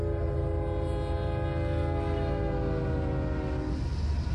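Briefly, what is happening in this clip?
Freight train horn sounding the long-long-short-long grade-crossing signal over the low rumble of the approaching train, which grows steadily louder.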